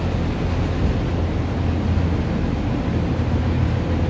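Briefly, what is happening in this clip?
A steady low rumble and hiss with a faint even hum, unchanging throughout: mechanical air noise such as a running fan.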